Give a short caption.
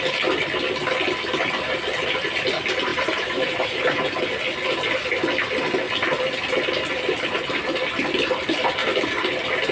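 Steady running or splashing water, an even rushing hiss with small sharp ticks scattered through it.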